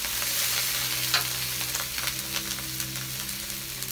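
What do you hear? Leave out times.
Broccoli sizzling loudly in hot oil and garlic in a wok as it is stir-fried, with the wooden spatula clicking against the pan now and then.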